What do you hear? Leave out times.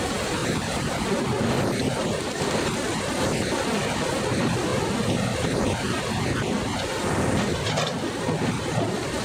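Hydraulic log-grapple crane running with a steady, unbroken drone as it swings its boom and lifts logs; no separate knocks or clatter stand out.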